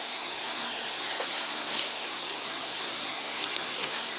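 Steady rain falling, an even hiss, with a few short sharp ticks, the loudest pair about three-quarters of the way through.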